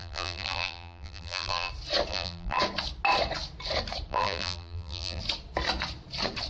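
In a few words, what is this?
mortar and pestle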